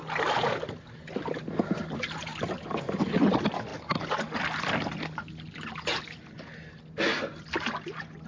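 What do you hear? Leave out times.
Water sloshing and splashing in irregular bursts as a swimmer moves in the water around a capsized, swamped plywood sailboat, over a steady low hum.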